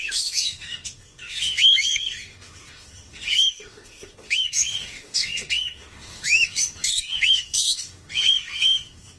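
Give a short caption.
Caged cockatiels chirping: short, downward-sliding calls in quick runs with brief pauses, and now and then a flutter of wings.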